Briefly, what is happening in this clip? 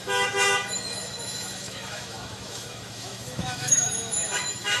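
Vehicle horns honking in street traffic.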